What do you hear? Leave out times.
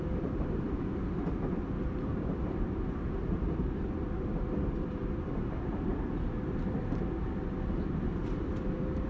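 Running sound inside a Tobu 30000 series electric motor car, cruising at speed between stations: steady wheel-on-rail rumble with the traction motors' hum.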